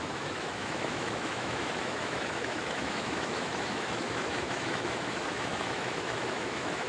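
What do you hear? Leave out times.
Steady outdoor hiss of water, as of rain or a stream, even and unbroken.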